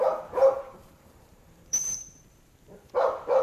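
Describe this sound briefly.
A dog barking in four runs of rapid barks, the loudest sound.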